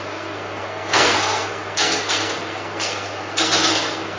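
Oven rack sliding out of an open wall oven and a pie dish being handled on it: a few short scrapes and knocks, the loudest about a second in and a cluster near the end.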